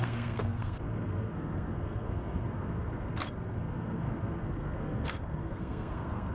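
Steady low rumble of a running vehicle engine, with a faint hum, and two short sharp clicks about three and a half and five seconds in.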